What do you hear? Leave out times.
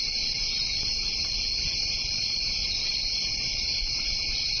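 A steady chorus of insects, of the cricket kind.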